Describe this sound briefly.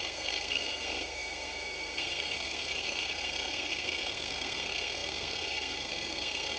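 Hitachi DK225A-14 two-platter 2.5-inch hard drive seeking continuously under the hdmotion test: the head actuator chatters in rapid ticks over the steady whir of the spinning platters.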